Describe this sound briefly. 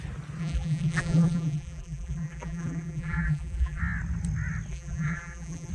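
Crows cawing.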